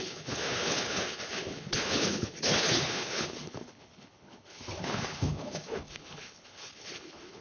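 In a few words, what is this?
packing peanuts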